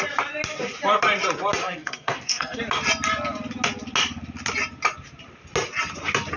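Knife blade cutting and scraping crab shells against a wooden chopping block: a quick, irregular run of sharp clicks and knocks.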